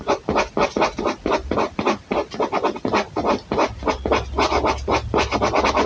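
Pink marker scribbling back and forth on paper in quick scratchy strokes, about five a second, colouring in a drawing. The scribbling stops near the end.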